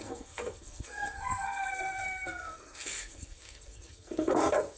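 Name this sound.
rooster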